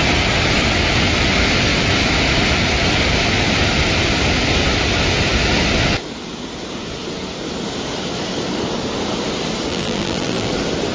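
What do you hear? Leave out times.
Steady rush of fast-flowing river water, heard across several cut-together clips.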